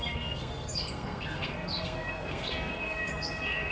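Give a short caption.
Songbirds chirping over a low rumble of an approaching diesel commuter train.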